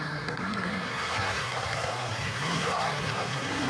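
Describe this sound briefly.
Mitsubishi Lancer Evo 8's turbocharged four-cylinder engine accelerating hard uphill in a hill-climb run, the revs climbing and breaking at several gear changes.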